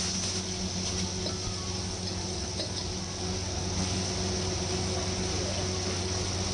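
Chicken, garlic and onion frying in a wok over a steady low machine hum from the kitchen, with a few light clicks of the steel ladle against the wok.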